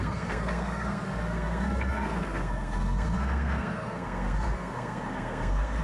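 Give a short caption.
Caterpillar 980C wheel loader's diesel engine working under load, revving up and down so its pitch rises and falls again and again as it pulls and carries a large log.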